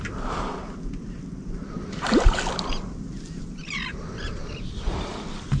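Water lapping against a small boat's hull with light wind noise, and a few light knocks against the boat, one louder about two seconds in.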